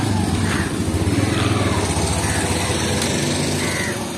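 Small step-through motorcycle's single-cylinder engine running with a fast low putter as the bike pulls away, loudest in the first couple of seconds.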